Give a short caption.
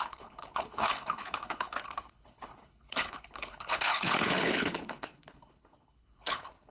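Glass marbles and small plastic toy cars clicking and rattling against each other in the plastic bed of a toy dump truck. There are scattered clicks.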